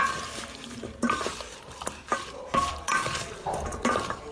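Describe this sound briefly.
Two wooden spoons tossing dressed cucumber slices in a stainless steel mixing bowl: wet scraping and shuffling.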